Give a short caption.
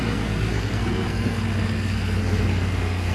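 Heavy diesel earthmoving engine running steadily.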